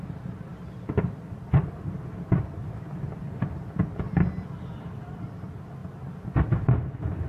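Distant fireworks shells bursting: about nine irregular booms, the loudest pair about six and a half seconds in.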